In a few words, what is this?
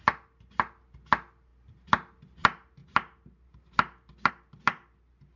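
knife chopping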